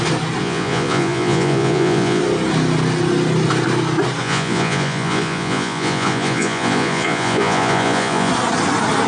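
Sharp clicks and knocks of a metal fan rotor and plastic being handled inside a plastic jug, the loudest three in the second half, over a steady low hum.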